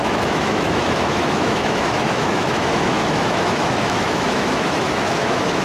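Steady, even hiss of rain falling.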